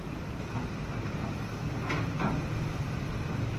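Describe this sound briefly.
Excavator's diesel engine running steadily, with a few sharp metallic squeals and clanks from its tracks and steelwork.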